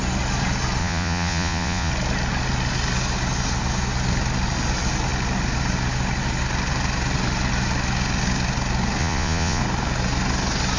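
Turbine helicopter running close by: a steady, loud rotor beat with a high turbine whine over it.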